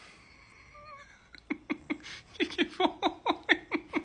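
A woman laughing in a quick run of short bursts, about four a second, starting about one and a half seconds in.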